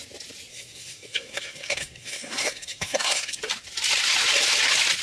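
A small cardboard box is handled and opened with a few light clicks and taps. About three and a half seconds in, the crinkling rustle of white wrapping paper starts as a small wrapped item is unwrapped.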